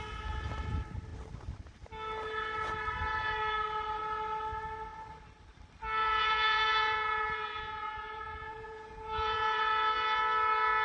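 Diesel freight locomotive's horn blowing for a grade crossing: a chord of several notes sounded in long blasts with three brief breaks, the last blast still sounding at the end.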